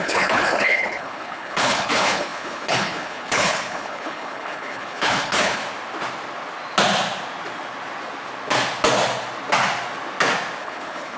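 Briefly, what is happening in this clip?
Gloved punches and elbow strikes landing on a hanging heavy bag in dense bursts.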